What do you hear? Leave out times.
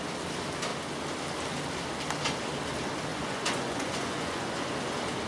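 Steady rain falling, with frequent sharp drops striking a hard surface close by.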